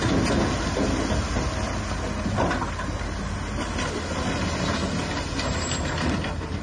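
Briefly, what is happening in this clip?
Diesel engines of a Shantui crawler bulldozer and dump trucks working on site.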